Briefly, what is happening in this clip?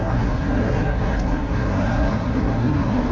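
BMW M3 rally car's engine, heard from inside the cockpit, revving hard on a snow stage. The revs climb and drop again and again through gear changes and brief lifts off the throttle.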